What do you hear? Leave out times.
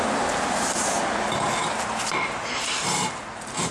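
Pavers knocking together as they are set down on a stack.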